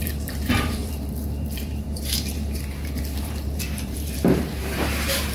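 Soft kitchen handling sounds over a steady low hum: a mesh strainer and a wooden spoon moved about over a pot of juice, with a few light knocks, the loudest a short thump near the end.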